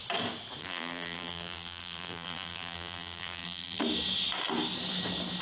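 Impact wrench loosening the strut-top mounting nuts on a front strut tower, running in short bursts of rattling strikes over a steady hiss. A steadier hum sets in about two-thirds of the way through as it spins on the next nut.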